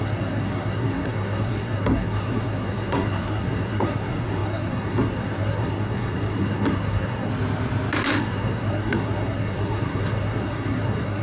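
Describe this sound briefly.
Steady hum of commercial kitchen exhaust hood fans, with scattered knocks and clatters as containers are handled.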